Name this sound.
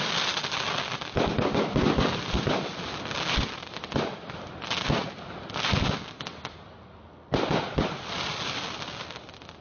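fireworks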